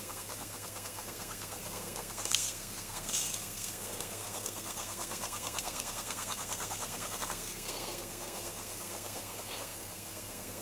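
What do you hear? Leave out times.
Ballpoint pen scratching faintly on paper in quick back-and-forth shading strokes.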